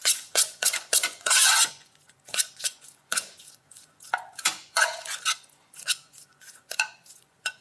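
A metal spoon clinking and scraping against a stainless steel container in short, irregular strokes, as raw minced beef is gently mixed for steak tartare.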